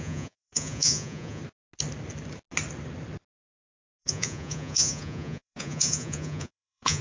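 Typing on a computer keyboard: keystroke clicks in about seven short bursts, the sound cutting off abruptly to silence between bursts.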